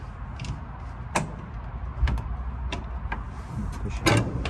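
Latch and hinge hardware of a VW Bay Window bus Safari pop-out windshield being worked by hand: a few separate clicks and knocks, then a quick cluster of louder knocks near the end as the windshield frame is pushed open.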